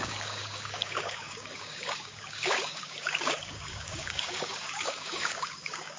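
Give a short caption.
Choppy reservoir water lapping and splashing against a stone dam wall, in small irregular slaps over a steady wash.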